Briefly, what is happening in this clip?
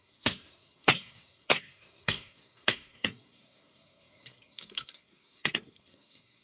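Hand hammer striking red-hot steel on an improvised anvil, an old sledgehammer head, while forging a spade blade.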